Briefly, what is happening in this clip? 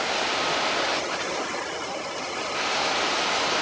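Steady rushing roar of aircraft turbine engines.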